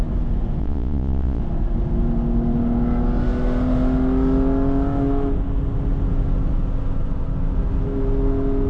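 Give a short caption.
BMW F80 M3's twin-turbo inline-six running through an M Performance exhaust with the secondary cats deleted, cruising along a winding road.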